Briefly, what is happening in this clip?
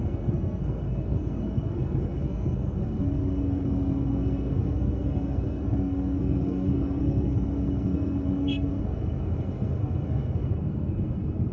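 Caterpillar 320C excavator's diesel engine running steadily, heard from inside the cab.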